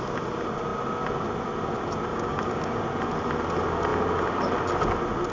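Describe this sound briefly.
Car driving along a road, heard from inside the cabin: steady engine and tyre noise that gradually grows louder as the car picks up speed.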